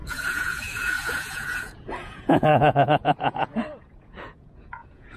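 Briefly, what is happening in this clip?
Spinning reel being cranked to wind in line, its gears whirring.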